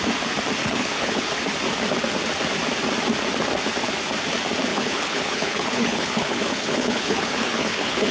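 Steady rain falling on leaves and rocks: a constant hiss with a light, irregular patter of drops.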